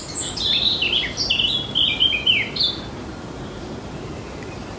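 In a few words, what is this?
plane, bird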